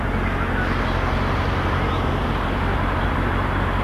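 Motorcycle engine idling steadily while stopped, with traffic moving through the junction.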